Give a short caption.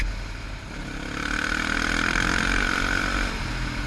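Sport quad (ATV) engine running hard, revving up and easing off again and again with the throttle, over a low rumble of wind and tyres on gravel.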